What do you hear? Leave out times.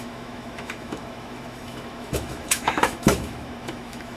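An old Underwood typewriter being handled and turned over onto its back: a few scattered clicks.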